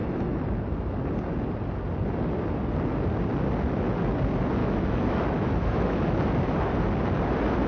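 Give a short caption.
Steady rush of air and motor noise from onboard a small electric FPV model plane in flight.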